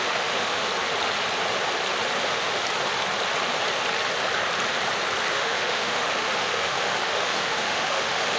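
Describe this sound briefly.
Small woodland stream swollen with snowmelt, rushing over rocks and a low cascade.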